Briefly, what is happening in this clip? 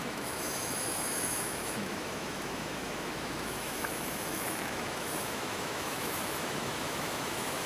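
Steady rushing outdoor background noise, even and unbroken, with no distinct events.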